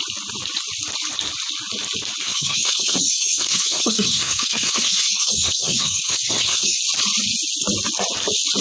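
Raw chicken pieces sizzling in hot oil in an enamel pot, with a steady hiss that grows louder about two to three seconds in as the meat is stirred. Irregular scraping and shuffling of the wooden spatula and the chicken pieces run under the hiss.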